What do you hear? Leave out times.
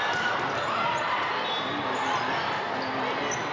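Busy volleyball tournament hall: a steady babble of many voices from players and spectators across several courts, echoing in the large room, with volleyballs being struck and bouncing and short high squeaks scattered through it.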